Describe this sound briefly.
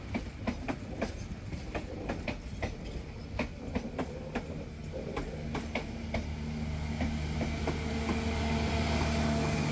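Passenger coaches of a diesel-hauled long-distance train rolling past, wheels clicking over rail joints over a steady rumble.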